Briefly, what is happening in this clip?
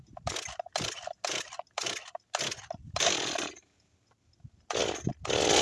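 Two-stroke chainsaw being pull-started: a run of quick, short bursts from pulls on the starter cord.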